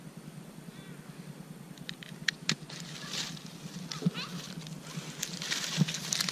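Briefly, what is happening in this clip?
A few faint clicks.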